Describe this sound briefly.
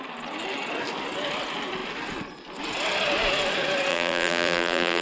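Electric motor and geartrain of a Carisma SCA-1E radio-controlled scale crawler whining, the pitch wavering up and down with the throttle.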